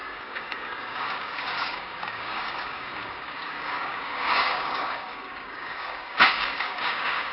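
Driving noise from a car's dashcam, with a sudden loud bang about two-thirds of the way through, followed by about a second of clattering.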